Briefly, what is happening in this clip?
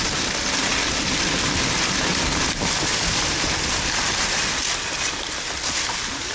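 Fat tyres of an electric mountain bike rolling over a trail deep in dry fallen leaves: a steady crackling rustle, with wind on the microphone.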